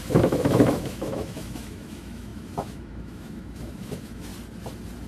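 A plastic bag rustling and crinkling as fingerling potatoes are tipped out of it into a bucket, loudest about half a second in, followed by a few faint knocks.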